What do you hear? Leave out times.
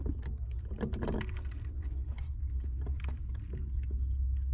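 Replacement tilt motor for an OMC Stringer outdrive being worked by hand into its mount.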